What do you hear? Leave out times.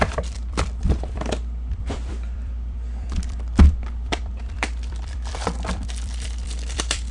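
Trading-card pack wrappers crinkling and tearing and cards being handled, a run of sharp clicks and rustles.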